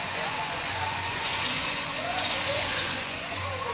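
Steady low background hum with a brief hiss about one and a half seconds in, and a faint distant voice.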